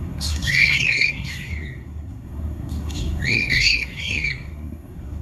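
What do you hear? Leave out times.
A group of lories calling.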